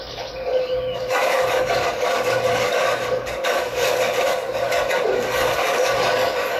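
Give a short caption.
Dishwashing at a sink, heard through a television's speaker: a sponge in rubber-gloved hands scrubbing and rubbing dishes, with light knocks of the dishware.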